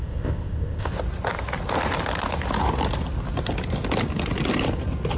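Packaging being crinkled and handled: a dense run of sharp crackles that starts about half a second in and stops about a second before the end.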